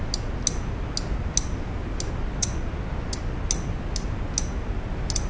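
Computer mouse clicking about twice a second, a dozen or so sharp clicks as points of a mask outline are placed one after another.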